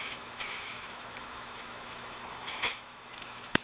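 Firecracker fuses fizzing in short bursts as they are lit with a long utility lighter, followed near the end by two sharp clicks about half a second apart.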